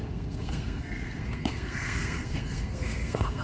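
A bird calling twice with harsh, ragged calls, about one and a half seconds in and again near the end, over outdoor background noise. Two sharp smacks of a volleyball, the first about one and a half seconds in and the louder of the two.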